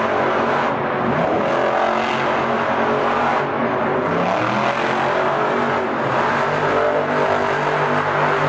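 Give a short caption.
Monster truck's supercharged V8 engine running hard, its pitch rising and falling as the driver works the throttle.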